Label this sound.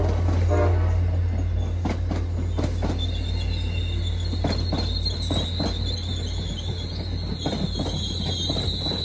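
train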